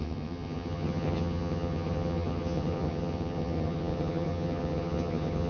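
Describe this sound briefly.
Solaris Urbino 15 III city bus under way, heard from inside.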